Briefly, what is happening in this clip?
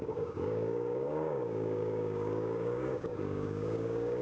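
Yamaha MT-09 three-cylinder motorcycle engine running under way, its pitch climbing and dropping again and again as the bike accelerates through the gears and eases off.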